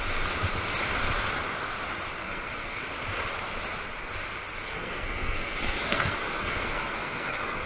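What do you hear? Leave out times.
Whitewater rapids rushing steadily around a kayak, heard close from the boat, with low buffeting thumps on the microphone. A few sharp knocks sound through the rush.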